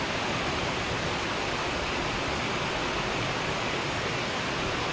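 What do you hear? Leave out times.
Waterfall pouring over a rock face into a pool: a steady, unbroken rush of falling water.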